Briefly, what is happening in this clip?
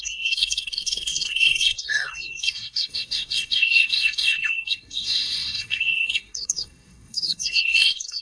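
Mixed lure recording of small songbirds (prinia, white-eye and sunbird calls) played for bird trapping: a held high whistle, rapid chirp series and short falling notes follow one another without pause.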